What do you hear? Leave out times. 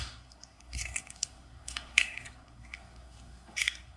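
Raw eggs being cracked by hand and their shells broken open over a small glass bowl: several sharp cracks and crunching crackles of shell.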